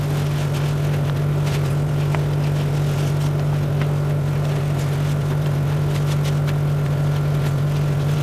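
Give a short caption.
Cotton fabric rustling and scraping in the hands as a sewn dog dress is turned right side out, with scattered soft ticks, over a steady low hum that is louder than the handling.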